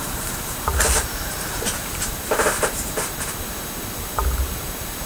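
Short rustles of wrapping being handled, a few times, with a couple of soft low bumps as an object is moved and picked up.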